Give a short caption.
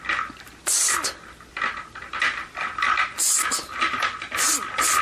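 Plastic toy vehicles clattering and clicking against the hearth and toy set as a toddler plays with them, a quick irregular string of light knocks.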